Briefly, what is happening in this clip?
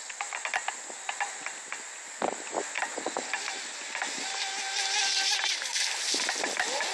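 Brushless electric RC speedboat running on the water.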